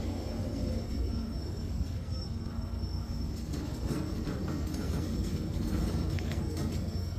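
Freight train cars rolling slowly past, slowing toward a stop: a steady low rumble of wheels on rail with scattered light clicks.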